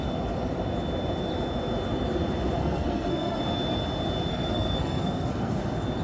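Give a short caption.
A Pacific National diesel freight locomotive approaching, its engine drone growing steadily louder.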